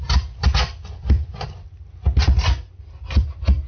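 Razor blade scraper scraping dried paint and caulk off a window pane along the edge of the frame, in short, irregular strokes.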